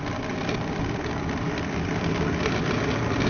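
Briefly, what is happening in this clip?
HO-scale model train running on its layout, heard up close from a car on the moving train: a steady mechanical whir of the locomotive's motor and wheels on the rails. It grows slightly louder over time.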